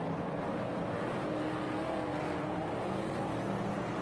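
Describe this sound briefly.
Several superstock race cars' engines running together on a dirt oval, their pitches rising and falling as they accelerate and back off through the laps.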